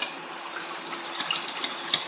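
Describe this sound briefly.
Wire whisk clicking and scraping against the inside of a metal pot as powdered bechamel sauce mix, cornstarch and milk powder are stirred together.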